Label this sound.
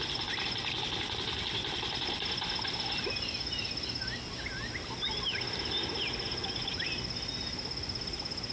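birds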